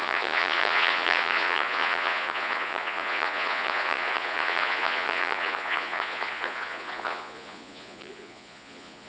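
Audience applauding, loud at first and dying away about seven and a half seconds in.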